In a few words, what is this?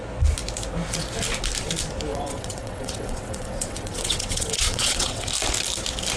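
card pack wrapper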